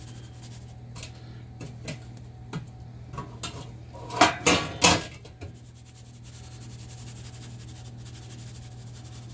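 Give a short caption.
Scattered clinks and knocks of a wire roasting rack in an enamel roasting pan as a raw pork roast is handled and turned.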